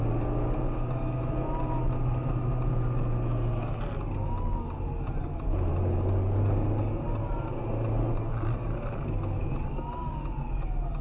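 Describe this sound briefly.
Car engine heard from inside the cabin, accelerating hard and shifting up through the gears again and again.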